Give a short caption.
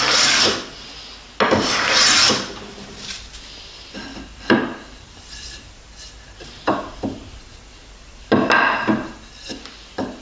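Block plane cutting shavings from an oak chair leg.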